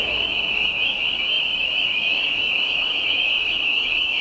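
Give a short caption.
A dense chorus of spring peepers: many high, piercing peeps overlapping into one continuous shrill wall of sound.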